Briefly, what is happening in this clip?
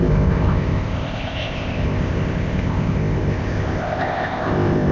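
Sodi 270 cc four-stroke kart engine heard onboard, its pitch repeatedly climbing as it accelerates and dropping as it slows for the corners. A few short sharp noises come through over the engine.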